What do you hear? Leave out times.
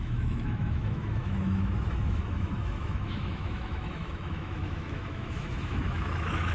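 Bus engine running with a steady low rumble, heard from inside the bus.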